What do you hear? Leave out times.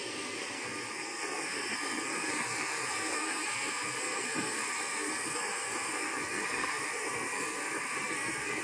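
Steady jet-turbine noise from parked airliners: a continuous rush with a thin steady whine.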